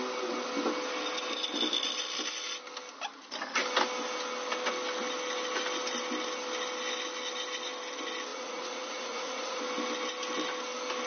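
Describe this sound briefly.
Bench drill press running with a steady motor hum, drilling out a broken top screw in a KTM triple clamp.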